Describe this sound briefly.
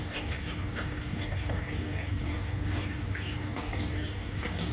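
Cat eating dry kibble: faint, irregular crunches and small clicks as it chews.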